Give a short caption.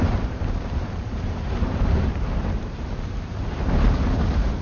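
Lava fountaining in an erupting volcanic crater.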